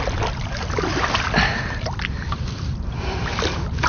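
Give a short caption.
Water splashing and dripping as a waterlogged bicycle tangled in a cast net is pulled out onto a concrete canal bank, with short knocks and scrapes over a steady low rumble.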